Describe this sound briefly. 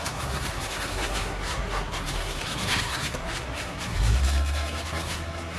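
A white cleaning sponge with toothpaste scrubbing back and forth over textured silk wallpaper, working at a stain with a soft, scratchy rubbing.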